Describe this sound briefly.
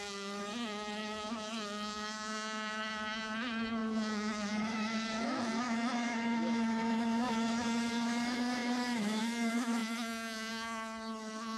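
Stock Zenoah 260 single-cylinder two-stroke gas engine of an RC shallow-vee race boat running flat out with a steady, high-pitched buzzing whine.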